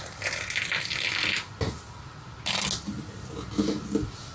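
Boiling water poured from a steel kettle into a clay teapot of loose tea: a splashing pour for about a second and a half, then a brief second pour near the three-second mark.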